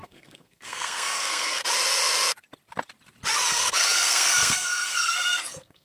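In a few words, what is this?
drill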